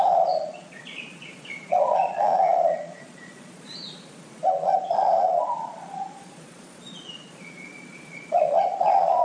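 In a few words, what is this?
dove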